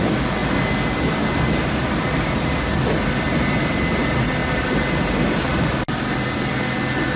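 Sawmill log-deck machinery running: the conveyor chains and rollers moving logs give a steady, dense clatter over a low rumble. The sound cuts out for an instant about six seconds in.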